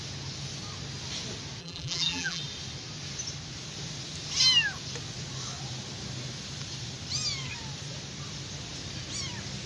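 A tiny kitten meowing loudly, the cries of a lost, abandoned kitten: four short high meows, each falling in pitch, about two to three seconds apart, the loudest about four and a half seconds in.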